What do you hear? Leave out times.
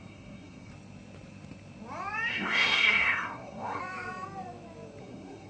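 Orange domestic cat yowling at a rival cat in a face-off.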